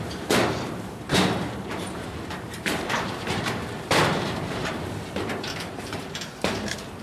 S-Bahnhof mit Baustellenstahltreppe Zoom H4n, ProTools
Eichwalde, Germany